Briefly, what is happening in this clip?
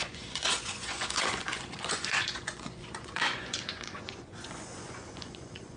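Cardboard-and-plastic blister pack of AA batteries being torn open and crinkled, with scattered sharp clicks and snaps from handling the packaging.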